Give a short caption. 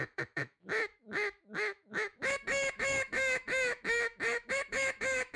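Acrylic Duck Commander Jase Robertson Pro Series duck call blown in a run of mallard-hen quacks.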